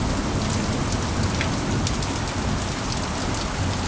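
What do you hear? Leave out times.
Steady, heavy rain pattering on surfaces, with a low rumble underneath that swells and fades several times.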